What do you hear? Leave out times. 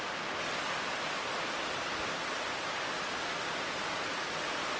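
Steady summer rain falling on leafy trees and a garden, an even rushing patter with no let-up.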